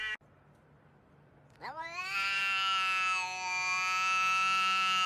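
A short cat meow that cuts off suddenly, then after a pause a domestic cat's long, drawn-out yowl held steady for about three and a half seconds, with another yowl beginning at the end.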